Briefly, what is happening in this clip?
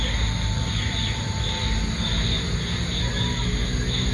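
Evening insect chorus, crickets chirring steadily in a high, finely pulsing band, over a low rumble, with a few faint clicks.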